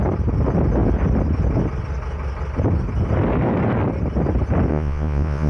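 Case 580 Super L backhoe loader's diesel engine running at a steady idle close by, a continuous low rumble.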